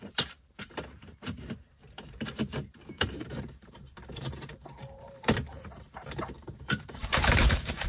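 Plastic dashboard trim of a BMW E46 being pushed and clipped back into place by hand: a run of sharp clicks and knocks, with a louder rustling scrape of plastic near the end.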